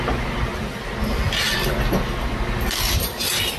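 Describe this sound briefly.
Tableware clinking and knocking on a table.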